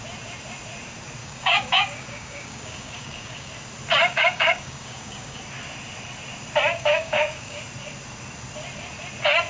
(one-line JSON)
{"title": "青蛙ㄚ 婆的家, Puli Township - Frogs chirping", "date": "2015-08-10 23:40:00", "description": "Frogs chirping, Insects sounds\nZoom H2n MS+ XY", "latitude": "23.94", "longitude": "120.94", "altitude": "463", "timezone": "Asia/Taipei"}